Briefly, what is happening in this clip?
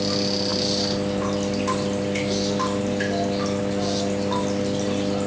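Amazonian poison frog (Ranitomeya amazonica) calling.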